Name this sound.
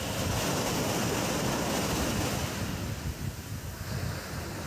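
ocean waves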